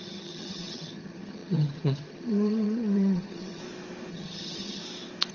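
A man's brief wordless vocal sound, then a short hummed 'hmm' a second long, over faint room tone. A faint high whine comes and goes twice, and a single sharp click comes near the end.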